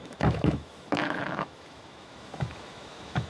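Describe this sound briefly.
A steady high-pitched insect drone, with sharp knocks and taps from handling cooking things while fish is seasoned.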